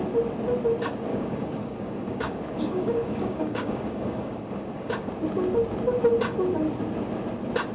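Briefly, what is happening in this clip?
Car cabin noise on a rough country lane: a steady rumble of tyres and engine.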